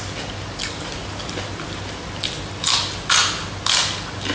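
Crunchy food bitten and chewed close to the microphone, a raw vegetable: quiet at first, then about six crisp crunches roughly half a second apart from about two and a half seconds in.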